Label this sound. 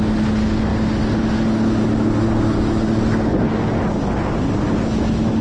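jet ski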